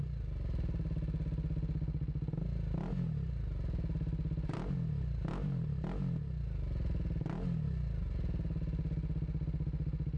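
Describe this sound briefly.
BMW G310R's single-cylinder engine idling through an Akrapovic Racing Line carbon slip-on exhaust, with a run of short throttle blips that rise and drop back to idle.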